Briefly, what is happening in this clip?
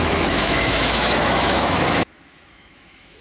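A car driving past close by.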